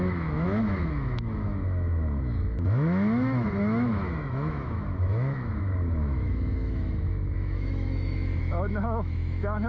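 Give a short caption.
Ski-Doo Freeride 850 Turbo snowmobile's two-stroke engine revving up and down over and over as the sled pushes through deep powder.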